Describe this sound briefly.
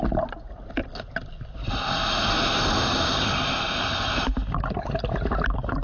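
Scuba diver breathing through a regulator underwater. Long bubbling exhales alternate with shorter hissing inhales.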